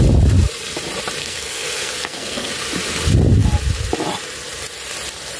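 Diced tomato and bell pepper sizzling in hot fat with browned garlic and onion, stirred with a wooden spoon in a pot; a steady frying hiss with two louder low bumps, one at the start and one about three seconds in.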